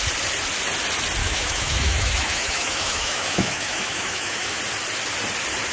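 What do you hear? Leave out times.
Waterfall pouring down, a steady rushing hiss of falling water.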